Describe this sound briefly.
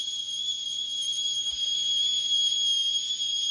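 Stainless-steel stovetop kettle whistling steadily: one high, unwavering tone, the sign that the water inside is at a full boil.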